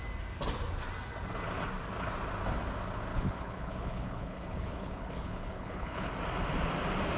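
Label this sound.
fire engine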